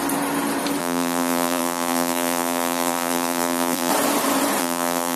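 Chicken legs in foil trays sizzling and bubbling in a hot oven, over a steady hum.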